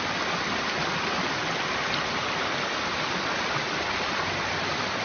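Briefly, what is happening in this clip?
Small rocky brook running over stones and low cascades: a steady rush and splash of water.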